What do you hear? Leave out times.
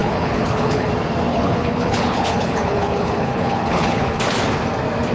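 Cabin sound of a Volvo 7000 city bus gathering speed from a stop: engine and transmission running under road noise, with whines that shift in pitch.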